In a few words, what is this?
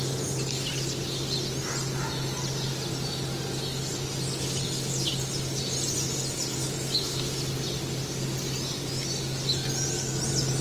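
birds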